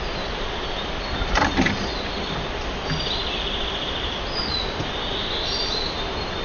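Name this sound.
songbird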